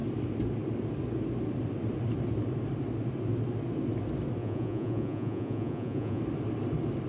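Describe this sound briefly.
Sonny's tunnel car wash heard from inside the car: water spraying and brushes washing over the body over the steady rumble of the wash machinery.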